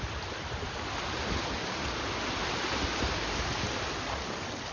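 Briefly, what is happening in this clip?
Small waves breaking and washing in over shallow water, swelling and ebbing in slow surges, with wind buffeting the microphone.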